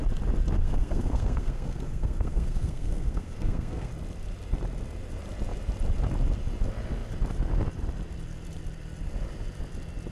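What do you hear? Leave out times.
Wind rumbling on the microphone of a camera riding on a moving motorcycle, with the engine running underneath.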